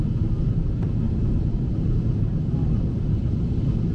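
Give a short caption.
Steady low rumble of airliner cabin noise inside a Boeing 747-8 in flight: airflow over the fuselage and its GEnx-2B engines running.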